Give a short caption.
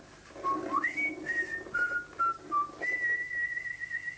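A person whistling a tune: a string of notes that step up and down in pitch.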